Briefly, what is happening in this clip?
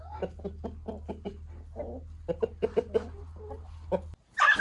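Domestic chickens, hens and roosters, clucking in quick short calls.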